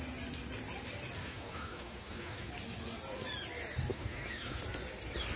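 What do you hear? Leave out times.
Insects shrilling in a steady, high-pitched drone from the trees, with a few faint chirps over it.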